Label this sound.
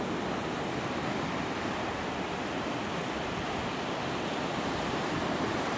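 ocean waves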